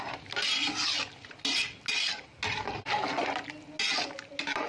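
A long metal ladle stirring rice and water in a metal pot, scraping against the pot in several quick strokes, with a few sharp clinks of metal on metal.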